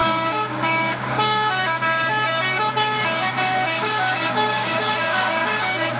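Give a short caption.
Multi-tone telolet air horn on an Isuzu concrete mixer truck playing a quick tune, its notes stepping up and down, over a steady low engine hum.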